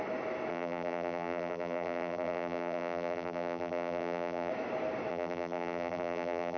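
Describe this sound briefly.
Turbofan engines of an Embraer regional jet at taxi idle: a steady whine, one constant tone over a broad rushing noise, growing slightly louder as the jet approaches.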